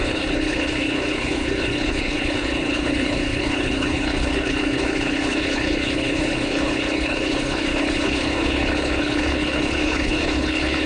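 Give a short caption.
Yamaha XT250's single-cylinder four-stroke engine running steadily while the motorcycle rides along.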